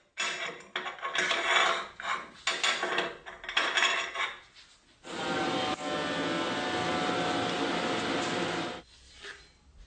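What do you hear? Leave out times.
Steel flat bars and square tubes clanking, knocking and scraping as they are set down and slid on a steel welding table.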